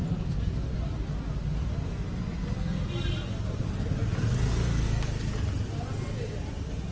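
Street market ambience: a motor vehicle's engine running close by, loudest about four to five seconds in, under scattered voices of passers-by, with a short high-pitched tone a little before the middle.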